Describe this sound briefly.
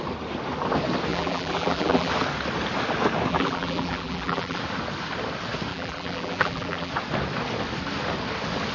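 Rushing water of a fast mountain stream running over a stony road, with wind buffeting the microphone and scattered clicks of stones.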